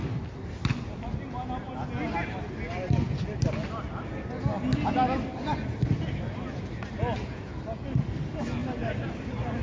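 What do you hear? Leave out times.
A football being kicked on an artificial-turf pitch: about seven sharp thuds of foot striking ball at irregular intervals.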